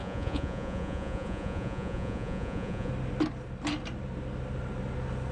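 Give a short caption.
Caterpillar 304E2 CR mini excavator's diesel engine running steadily.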